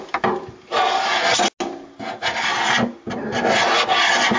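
Rough rasping, rubbing noise coming in several irregular strokes of half a second to a couple of seconds, cut by a brief dropout a little under two seconds in.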